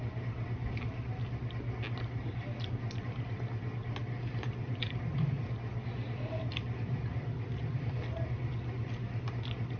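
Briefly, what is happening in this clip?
Close-up eating sounds of a person chewing roast chicken with their hands: wet mouth clicks, lip smacks and soft chewing, with one sharper click late on. A steady low hum runs underneath.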